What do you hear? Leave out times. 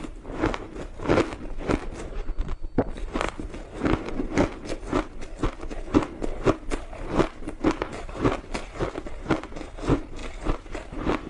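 Crushed ice being chewed close to a clip-on microphone.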